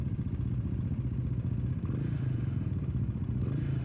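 Several motorcycle engines idling together in a steady low drone, with short louder bursts about two seconds in and again near the end.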